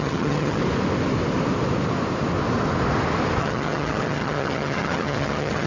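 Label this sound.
ocean waves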